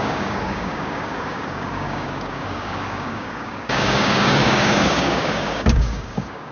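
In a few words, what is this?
car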